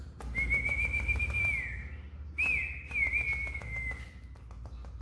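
A person whistling to call a pet, two long high whistles that dip in pitch near their ends, the second trailing off. A run of quick clicks sounds underneath.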